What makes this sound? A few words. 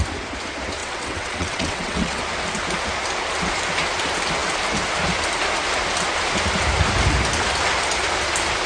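rain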